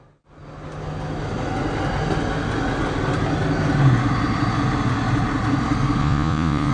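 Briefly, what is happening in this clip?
A vehicle engine running steadily.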